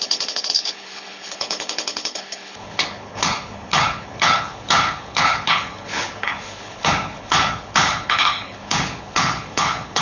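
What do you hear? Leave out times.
Hot steel being forged on an anvil with hammer blows. It opens with a quick, dense run of strikes.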